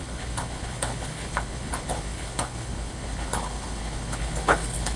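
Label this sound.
shrink wrap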